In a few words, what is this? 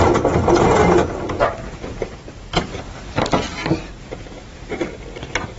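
sewing machine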